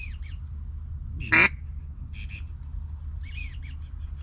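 Short nasal duck quacks over a steady low rumble. Several faint quacks are scattered through the moment, and a much louder, closer one comes about one and a half seconds in.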